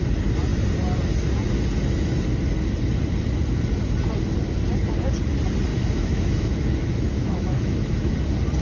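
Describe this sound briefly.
Jet airliner engine noise heard inside the cabin from a window seat beside the engine.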